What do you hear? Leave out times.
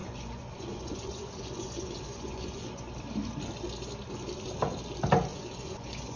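Bathroom sink faucet running steadily while hands splash and scoop the water to rinse a scrub mask off the face.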